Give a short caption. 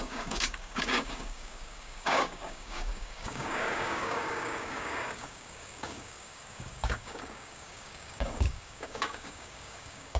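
Camping gear being handled and set down on a wooden deck: a series of sharp knocks and clicks.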